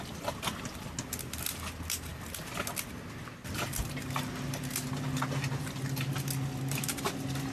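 Irregular sharp clicks and snaps of an African grey parrot's beak picking and biting at a woven wicker plant basket. About halfway through, a steady low motor hum starts up underneath.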